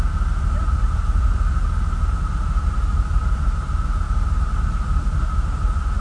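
Heavy wind noise buffeting the microphone of a camera on the stern of a motorboat under way, over the boat's engine running with a steady high whine.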